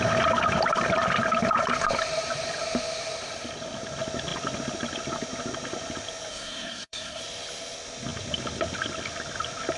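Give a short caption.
Underwater sound of scuba regulator exhaust bubbles.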